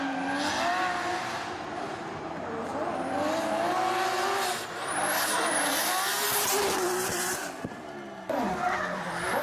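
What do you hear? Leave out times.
Drift cars' engines revving hard, the pitch swinging up and down over and over, with tyres screeching as the cars slide.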